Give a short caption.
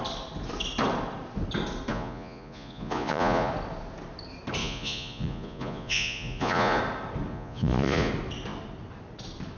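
A squash rally.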